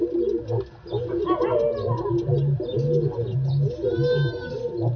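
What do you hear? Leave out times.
Domestic pigeons cooing continuously, the low wavering coos overlapping one another.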